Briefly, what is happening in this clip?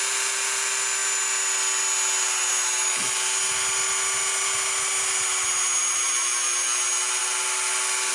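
Handheld rotary tool running at a steady high speed with a conical sanding bit on a foam blade, making a steady whine.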